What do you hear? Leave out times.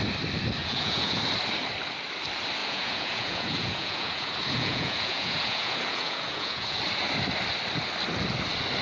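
Small sea waves lapping and washing up on a sandy beach.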